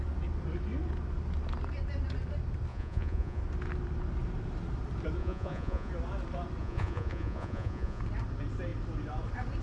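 A vehicle engine idling, a steady low rumble, with faint voices in the background.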